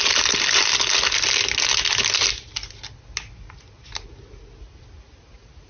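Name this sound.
plastic bag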